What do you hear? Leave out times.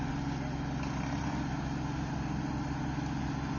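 Several diesel tractor engines, a John Deere among them, running steadily under heavy load as they haul through deep mud.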